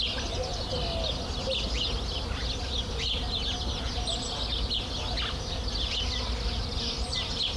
Morille (salamanca, ES) Countryside birds, daybreak, mono, rode NTG3, Fostex FR2 LE
Buenavista, Spain, 14 August 2011